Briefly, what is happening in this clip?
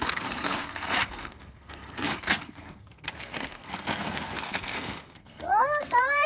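Wrapping paper being torn and crumpled off a large gift box in repeated rustling, crackling bursts.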